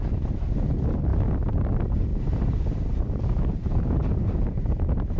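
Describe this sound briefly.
Wind buffeting the microphone over a steady low rumble aboard a fishing boat, with scattered short knocks and clatter from the crew working the tuna on deck.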